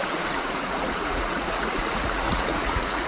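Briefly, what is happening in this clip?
Small rocky creek running steadily over a shallow riffle.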